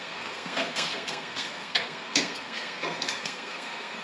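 Scattered sharp clicks and clinks of metal kitchenware as breaded salmon is handled and set into a deep fryer's wire basket, over a steady background hum.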